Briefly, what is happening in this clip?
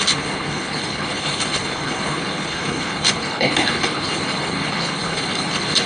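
Metal cutlery clinking against an earthenware plate while food is served.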